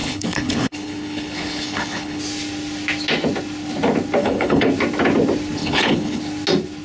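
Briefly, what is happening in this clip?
Irregular metal clicks, clinks and ratcheting knocks as a workpiece is seated in a Colchester lathe's chuck and the chuck is tightened by hand with a tommy bar and key, over a faint steady hum.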